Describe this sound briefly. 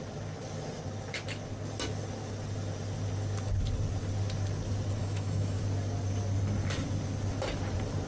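Scattered sharp clicks and knocks.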